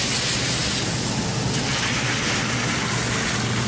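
Steady outdoor background noise: a constant low hum with a hiss that swells over the first two seconds and then eases off. No thunder is heard from the lightning flashing overhead.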